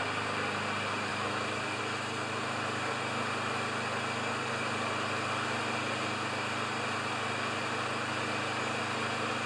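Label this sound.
lawn mower engine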